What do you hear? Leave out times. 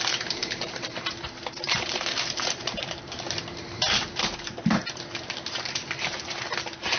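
The plastic-foil wrapper of a Bowman Draft Super Jumbo card pack crinkles on and off as it is torn open and the stack of cards is pulled out.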